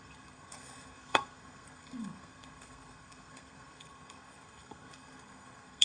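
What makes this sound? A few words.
fork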